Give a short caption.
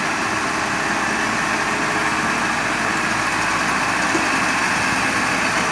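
A small diesel dump truck's engine runs steadily as its bed is tipped.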